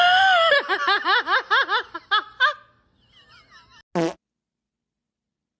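A loud, high-pitched fart: one long squeal that breaks into a rapid sputter of short squeaks, about five a second, for about two seconds. One more brief blast comes about a second and a half later.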